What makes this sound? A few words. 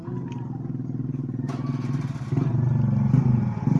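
motorcycle engine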